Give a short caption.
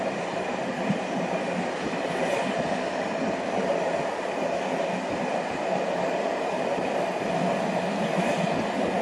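Passenger train running, heard from inside the carriage.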